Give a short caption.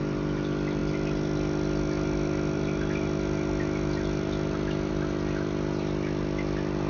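Aquarium filter running, freshly cleaned: a steady low electric hum with faint trickling of water.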